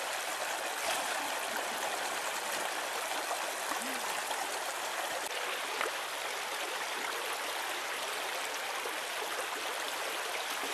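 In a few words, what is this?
stream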